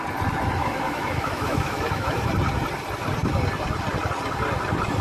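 Small engine of a ride-on miniature diesel locomotive running steadily at low speed.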